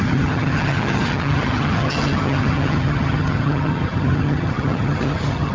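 City street ambience: a steady hum of road traffic from passing cars, with a single sharp click about two seconds in.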